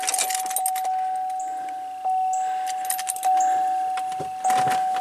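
A vehicle's dashboard warning chime dinging steadily on one pitch, re-struck about once a second, in the cab of a 2003 Chevy Suburban. Metallic jangling clicks come near the start and again near the end, as the column shift lever is handled.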